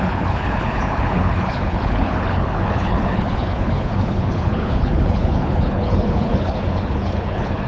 next to the high-speed road, Traffic sound, The sound of birds
Zoom H2n MS+XY
Changhua County, Taiwan, 15 February 2017